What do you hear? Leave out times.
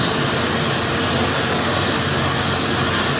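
Wheel loader's diesel engine running steadily under load as its bucket pushes into a heap of earth.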